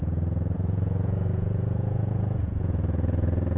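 Motorcycle engine running steadily while riding in traffic, heard from the rider's seat, with a brief dip in the engine note about two and a half seconds in.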